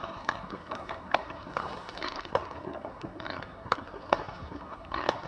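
Fireworks and firecrackers going off in a string of sharp, irregular bangs, about two a second.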